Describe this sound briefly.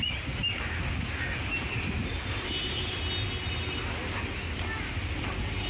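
Birds chirping over a steady low outdoor rumble.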